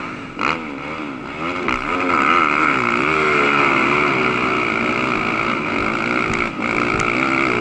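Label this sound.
ATV engine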